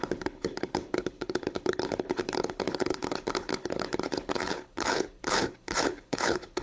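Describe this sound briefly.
Long fingernails scratching and tapping fast on a box covered in crocodile-embossed leather-look material.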